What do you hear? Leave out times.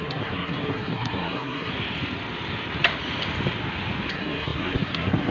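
Wind rushing over the microphone of a camera mounted on a moving bicycle: a loud, gusting rumble that rises and falls as the bike rides along.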